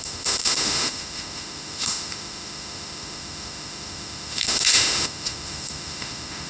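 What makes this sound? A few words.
bottle cap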